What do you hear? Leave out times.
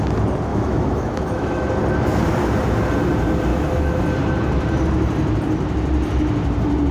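MTR M-Train electric multiple unit running into the platform and braking to a stop: a steady rumble of wheels on track, with a whine that falls slowly in pitch as the train slows.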